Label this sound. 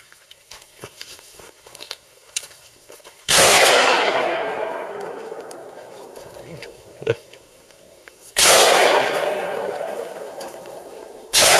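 rifle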